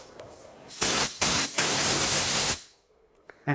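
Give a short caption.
Compressed air hissing out of an air blow gun on a hose from an oil-free air compressor.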